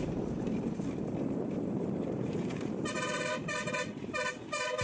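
Engine and road noise from a moving bus heard through an open window, then a vehicle horn honking in a quick run of about five short blasts, starting about three seconds in.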